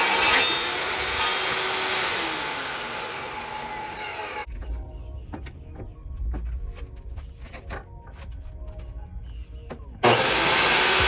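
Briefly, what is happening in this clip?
Portable table saw ripping a wooden panel: a high motor whine with the rasp of the blade cutting, in two long cuts.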